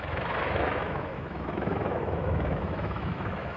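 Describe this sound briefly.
Helicopter flying low overhead, its rotor and engine noise swelling and fading.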